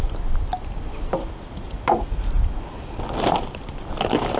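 Taped plastic water bottles knocking and crackling as the bottle chair is handled, a handful of short sharp knocks, the loudest about three and a half seconds in, over a low rumble.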